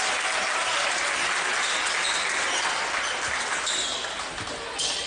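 Gym crowd applauding a made free throw. The clapping is thick at first and dies away over about four seconds.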